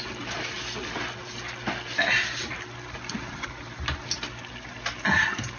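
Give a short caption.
Ground pork, tomato and onion in chicken stock simmering in a pan over a steady low hum.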